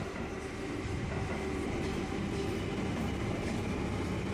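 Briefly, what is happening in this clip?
Electric commuter trains on the Tobu Skytree Line passing each other: a steady rumble of wheels and rail-joint clacking.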